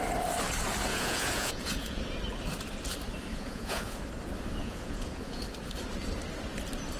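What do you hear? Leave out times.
Forest ambience.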